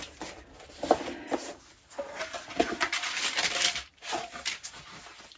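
Tissue paper rustling and crinkling in short, irregular bursts, with light handling of a cardboard gift box as its lid comes off and the wrapping is folded back.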